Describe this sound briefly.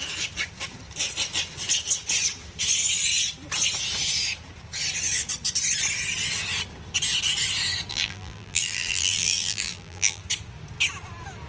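Infant long-tailed macaque crying in high, shrill screams.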